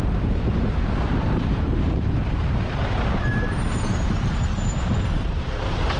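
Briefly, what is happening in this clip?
Road traffic heard from a moving bicycle: motor vehicles running close by, over a steady rush of wind on the camera's microphone.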